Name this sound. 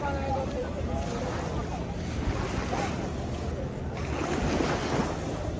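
ocean waves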